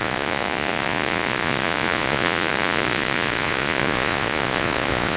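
Sea surf breaking and washing ashore: a steady rush of wave noise, swelling slightly in the middle.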